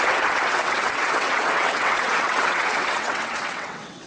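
Audience applauding, many hands clapping together, then dying away about three and a half seconds in.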